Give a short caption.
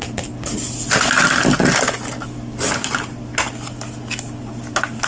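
Hands handling small plastic toy playset pieces: scattered light clicks, taps and rustles, a few sharper taps among them, over a faint steady hum.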